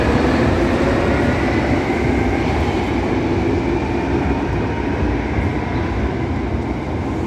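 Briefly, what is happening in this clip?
Berlin U-Bahn type H train pulling out of an underground station and accelerating away into the tunnel. Its electric traction drive gives a rising whine over the steady rumble of the wheels, and the sound slowly fades as the train recedes.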